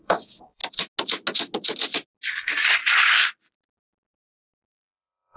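Small neodymium magnetic balls snapping against each other: one click, then a quick run of about ten sharp clicks, then a second of rustling as the magnet panel slides. After a pause, one more click near the end.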